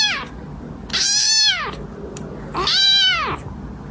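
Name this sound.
cat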